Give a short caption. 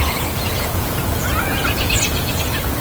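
A large flock of birds flies overhead, with scattered single calls throughout.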